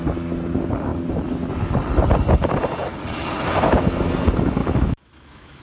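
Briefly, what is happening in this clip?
Scooter engine running while riding, with heavy wind buffeting on the microphone.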